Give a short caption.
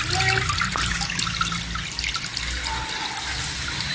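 Fermented red grapes being squeezed by hand in a plastic colander, the new wine trickling and dripping through into a steel pot below, with two sharp clicks along the way.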